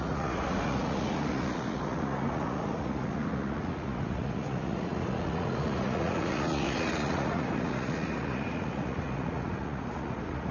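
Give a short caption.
City street traffic: a steady rumble of vehicles.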